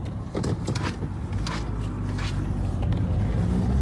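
Car driving at speed, heard from inside the cabin: steady engine and road noise that grows louder, with a few sharp clicks in the first half and a strong low hum near the end.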